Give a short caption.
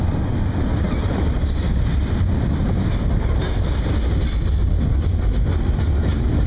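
Double-stack intermodal freight train's well cars rolling past.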